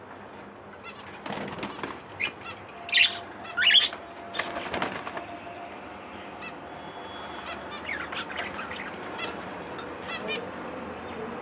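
Small caged pet parrots (budgerigars, a cockatiel and lovebirds) chirping. Three sharp high calls come between about two and four seconds in, with softer calls and some wing fluttering around them.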